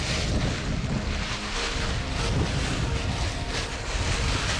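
Strong wind buffeting the microphone on a sailboat's deck, over the rush of the sea along the hull, with the Parasailor's sail cloth rustling irregularly as it is handled.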